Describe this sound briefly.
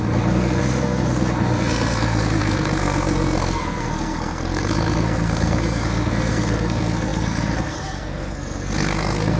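Caterpillar D8 bulldozer's diesel engine working under load as it clears the road.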